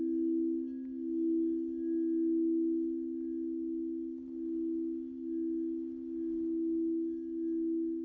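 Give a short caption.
Two clear crystal singing bowls sung by wands circling their rims: a sustained hum of two low tones held together, the upper one pulsing in a slow wobble while the overall sound swells and dips.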